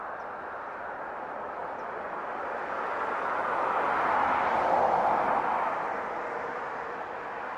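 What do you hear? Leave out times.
Road traffic going by: a steady hiss of passing vehicles.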